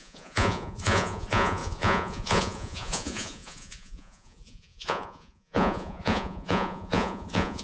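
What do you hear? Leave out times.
Hammer striking the edge of a cinder-block door opening.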